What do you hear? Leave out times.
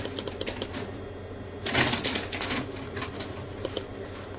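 A network video recorder's case fan running with a steady low whir, over many irregular light clicks. The fan is being left to spin down after its case fan mode was switched to Auto.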